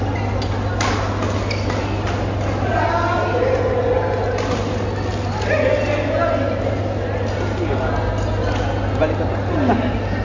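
Busy indoor badminton hall: scattered sharp racket hits on shuttlecocks and indistinct chatter from players, ringing in a large echoing room, over a steady low hum.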